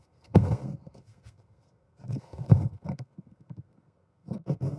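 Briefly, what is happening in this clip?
Embroidery thread being pulled through fabric while working chain stitch.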